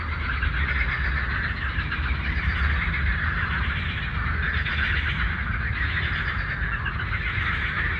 Moeras van Wiels, Luttrebruglaan, Vorst, Belgium - Frog chorus at night
Woodland park with some beautiful and very tall beech trees.